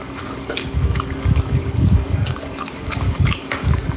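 A person chewing a mouthful of food with the mouth closed, a steady run of soft chews with small wet clicks.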